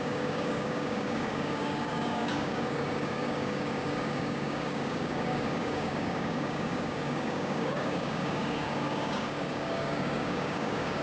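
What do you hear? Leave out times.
Scharmann CNC horizontal floor boring mill running.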